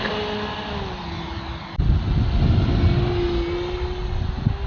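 RC model airplane's motor and propeller whining steadily, its pitch shifting a little with throttle as it flies. About two seconds in, a low rumble of wind on the microphone joins it.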